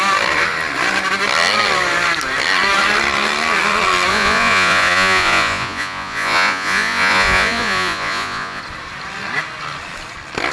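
Motocross bike engine revving hard and rising and falling in pitch as the throttle is worked through turns and up a climb, picked up by an onboard action camera.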